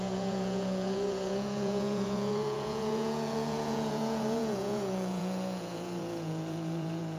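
Diesel pickup truck engine at full throttle pulling a weight sled, a loud steady drone. Its pitch sags slowly from about halfway through, then rises sharply near the end.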